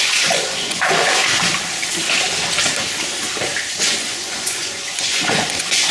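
Footsteps wading through shallow water on a flooded mine tunnel floor, with irregular splashes every second or so over a steady watery hiss.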